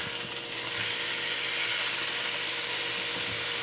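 Seasoned lake trout fillets sizzling as they fry in an enamelled cast-iron skillet, a steady frying hiss.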